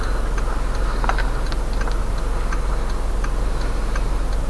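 Steady low hum in a parked car's cabin, with faint, light ticks every half second or so.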